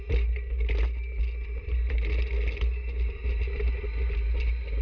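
John Deere 1026R subcompact tractor's three-cylinder diesel running under load with a steady whine, as its front snow pusher shoves and scrapes snow. Scattered knocks and scrapes come mostly in the first half.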